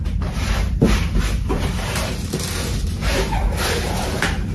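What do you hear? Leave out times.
Irregular rustling and rubbing strokes: a plastic packet of wipes handled and a hard appliance surface wiped down by hand.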